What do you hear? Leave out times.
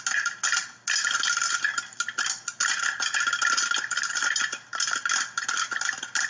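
Popcorn popping in a metal stovetop crank popper: dense, rapid, overlapping pops with kernels rattling in the pot. It starts suddenly and has a few brief lulls.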